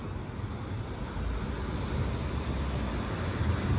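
Bombardier Flexity Outlook (STIB TNG) low-floor tram approaching along its rails: a low rumble that grows steadily louder, with a faint high whine coming in near the end.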